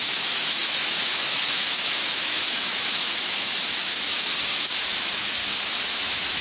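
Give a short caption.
Thunderstorm rain and high wind through the trees: a steady hiss with no breaks and no thunder.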